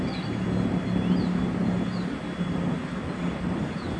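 Steady low engine drone, with faint short high chirps repeating about once a second.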